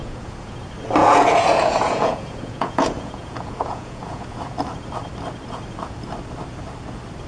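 Hands handling an opened LED bulb: a rustling scrape lasting about a second, then a couple of sharp clicks and a few faint taps.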